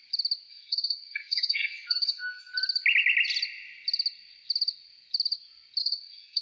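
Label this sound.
birds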